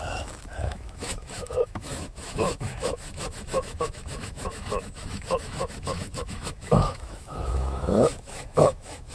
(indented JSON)
{
  "title": "cutting wood - harvesting the 'decapitated face' during the KODAMA residency",
  "date": "2009-10-20 12:34:00",
  "description": "we found a beautiful formation of wood here on a stump, and proceeded to 'extract' it by sawing it off - Recording made during KODAMA residency at La Pommerie Sept 2009",
  "latitude": "45.68",
  "longitude": "2.13",
  "altitude": "841",
  "timezone": "Europe/Berlin"
}